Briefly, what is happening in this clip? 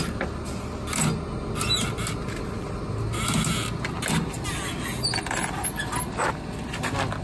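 Metal clinks and rattles of straps and hardware.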